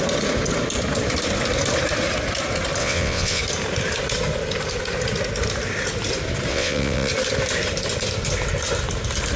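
Electric wheelchair motors on a home-built cart humming steadily as it drives away, over a low rumble.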